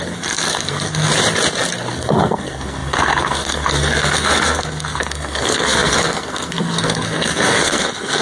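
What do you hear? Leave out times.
Hands moving packaged cosmetics about: cardboard product boxes and plastic packaging rustling and crinkling, with scattered light knocks as items are picked up and set down.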